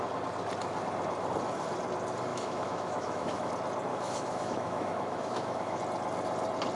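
Fishing boat's engine running steadily: a constant drone with a few fixed tones. A few light clicks from fishing tackle being handled sound over it.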